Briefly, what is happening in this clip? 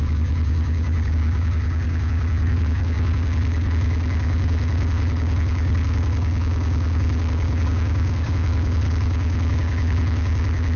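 Indian FTR1200's 1203 cc V-twin engine idling steadily, a low, even exhaust note with no revving.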